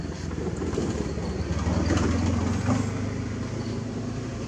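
Low engine hum with a noisy haze over it, swelling to its loudest about two seconds in and then easing off.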